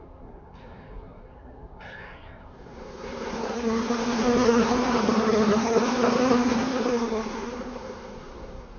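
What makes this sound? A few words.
cricket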